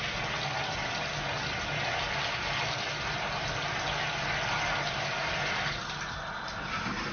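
Water running hard from a bathtub tap into the tub, a steady rush, with a brief change in its sound about five and a half seconds in.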